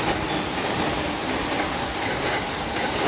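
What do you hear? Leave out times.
JR Tokaido Line electric commuter train passing through the station at speed without stopping.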